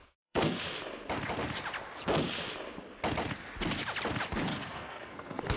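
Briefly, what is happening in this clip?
Heavy battle gunfire.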